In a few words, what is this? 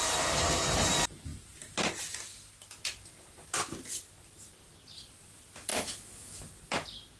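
clicks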